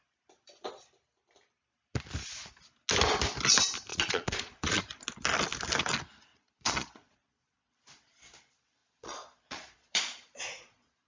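Handling noise from a phone camera being moved and set in place: a string of knocks, thumps and rubbing right on the microphone, densest in the middle, then a few short bumps near the end.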